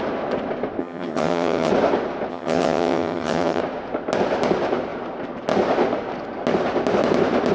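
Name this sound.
fireworks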